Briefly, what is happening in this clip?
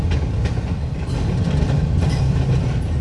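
A train rolling past close by: a steady low rumble, with wheels clicking over the rail joints.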